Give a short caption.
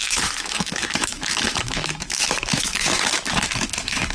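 Plastic wrapper of a trading-card value pack being torn open and crinkled by hand.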